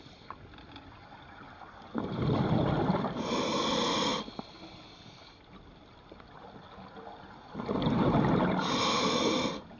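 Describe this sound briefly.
Scuba diver breathing through a regulator underwater, five breaths. Each breath comes in two parts: the rush of exhaled bubbles and the hiss of the regulator's inhale. There is a longer pause between the third and fourth breaths.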